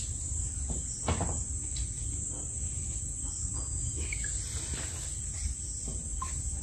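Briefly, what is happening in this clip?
Insects chirring steadily at a high pitch, with a few sharp clicks and taps scattered through.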